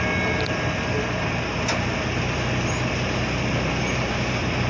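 Steady low rumble of idling road vehicles waiting at a railroad crossing, with one sharp click about two seconds in.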